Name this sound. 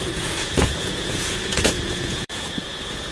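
digging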